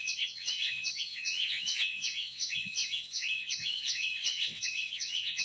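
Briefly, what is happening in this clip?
Prenjak tailorbirds calling, the prenjak lumut combined with the red-headed prenjak kepala merah, from a bird-lure recording.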